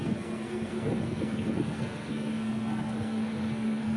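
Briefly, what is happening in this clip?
Electric-hauled Indian Railways express coach running at speed, a steady rush of wheel and air noise with a steady low hum.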